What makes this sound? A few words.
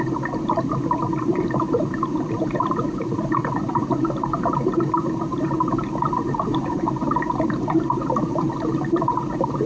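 water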